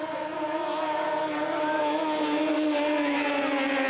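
Modified, straight-piped Toyota 5K four-cylinder engines on longtail racing boats running at high revs at full throttle. The steady, high engine note grows louder as the boats come close and sags a little in pitch.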